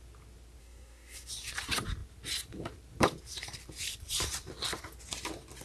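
Paper leaflets and cardboard packaging rustling and tapping as they are handled, a string of uneven rustles that starts after a short quiet spell, with one sharper tap about three seconds in.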